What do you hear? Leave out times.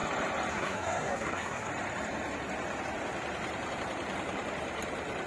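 Tractor engine running steadily.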